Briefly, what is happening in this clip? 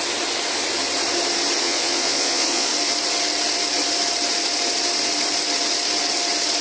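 Many high-speed cord braiding machines running together, their bobbin carriers spinning round the braiding point: a steady, loud mechanical whir with a bright hiss on top and a couple of steady hum tones.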